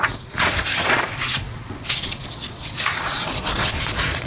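Sheets of printer paper being handled and swapped on a desk, sliding and rustling in several short rustles.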